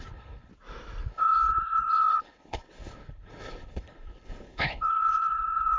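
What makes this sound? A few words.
dog whistle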